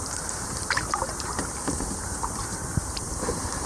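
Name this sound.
river ice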